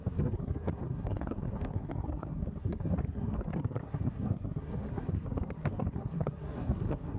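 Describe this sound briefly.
Wind buffeting the microphone of a camera mounted on a racing bicycle at speed: a steady rushing rumble with no pauses.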